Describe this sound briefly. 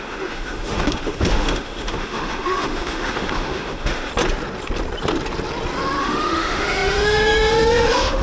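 Throne Srpnt electric dirt bike's motor whining.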